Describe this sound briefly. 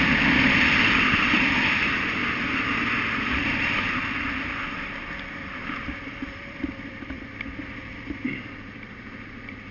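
Wind rushing over a helmet camera as a KTM 990 Adventure motorcycle is ridden along a dirt two-track.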